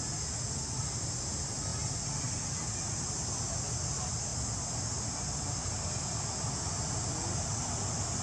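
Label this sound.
insects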